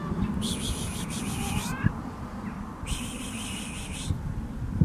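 Domestic cat giving faint, short meows as it comes up close, with two high hissing buzzes of about a second each, one about a second in and one about three seconds in, over low rumble.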